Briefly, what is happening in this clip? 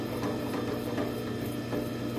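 Drill press running steadily while its hollow-chisel mortising bit is plunged repeatedly into a wooden board to cut a through mortise.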